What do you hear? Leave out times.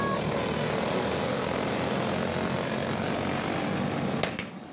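A pack of youth racing karts' small engines buzzing at race speed, the pitch of several engines gliding up and down as they pass and go through the turns.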